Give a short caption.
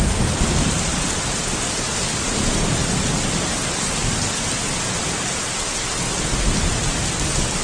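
Steady rain hissing.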